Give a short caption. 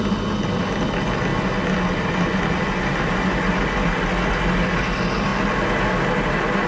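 Metal-turning lathe running with a large twist drill cutting into a spinning workpiece.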